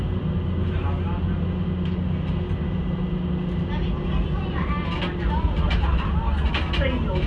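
Steady low hum of a moving tram heard from inside the car, with passengers' voices chattering in the background, more noticeably in the second half.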